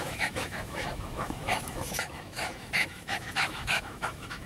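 Dogs panting hard at close range while play-fighting: a Maremma sheepdog puppy and a small Maltese–Shih Tzu mix. The panting comes as quick, irregular breathy puffs, several a second, with a few louder ones near the end.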